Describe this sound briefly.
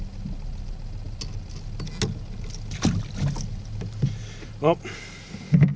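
Knocks, clicks and rattles of fishing gear being handled aboard a fishing kayak, rod and reel knocking against the hull and fittings, over a steady low rumble.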